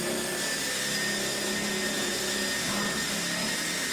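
Cordless impact wrench running without a break, driving a 1/4-inch lag screw through a 2x6 board and the sheetrock into a ceiling joist, with a steady whine.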